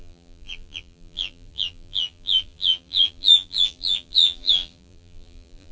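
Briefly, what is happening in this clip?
Domestic duckling peeping.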